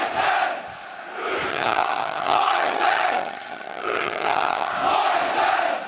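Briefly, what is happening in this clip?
Football supporters chanting in unison in a stadium stand.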